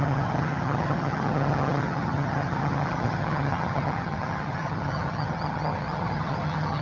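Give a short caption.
A steady low engine-like hum over rough wind-like noise.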